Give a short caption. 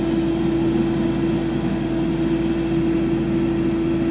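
Billy Goat P2000 stand-on leaf blower running at full power.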